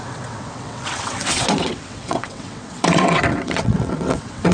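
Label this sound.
ice crackling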